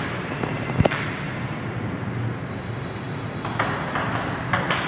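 Table tennis ball struck by paddles and bouncing on the table in a rally: sharp clicks, a loud one about a second in, then a quicker run of clicks near the end.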